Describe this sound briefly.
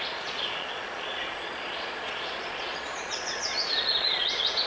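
Songbirds singing in woodland: rapid trills and chirping phrases, several overlapping, over a faint steady background hiss.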